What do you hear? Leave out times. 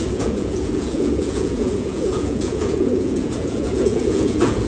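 A flock of domestic pigeons cooing, many low coos overlapping without a break, with a few short high chirps now and then.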